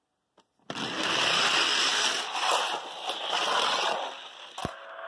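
Hot Wheels die-cast cars running down a plastic Hot Wheels track: two small clicks, then a loud rolling rattle for about three seconds that tapers off, and a single sharp knock near the end.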